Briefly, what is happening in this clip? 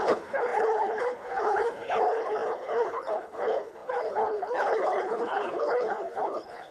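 A large pack of hunting hounds crying, yelping and whining all together in a continuous din: the excited, impatient noise of hounds held back on command in front of their food.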